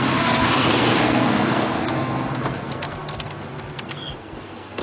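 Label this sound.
wrench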